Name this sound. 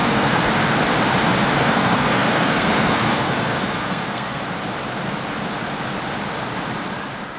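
river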